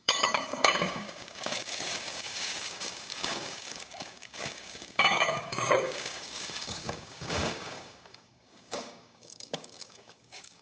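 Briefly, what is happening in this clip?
Plastic bubble wrap crinkling and rustling as it is pulled off ceramic dishes, in irregular handfuls with short pauses, with an occasional light clink of the dishware.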